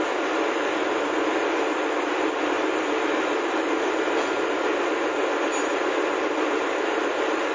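Steady, even roar of ship's engine-room machinery, with no strokes or rhythm in it.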